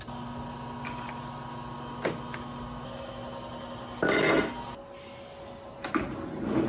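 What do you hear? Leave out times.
A homemade CNC router being powered up and worked from its controller: sharp clicks.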